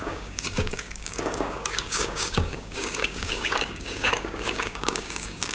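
A person biting into and chewing pizza close to the microphone: faint, irregular wet mouth clicks and small crackles of the crust.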